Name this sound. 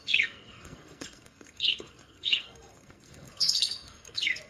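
budgerigar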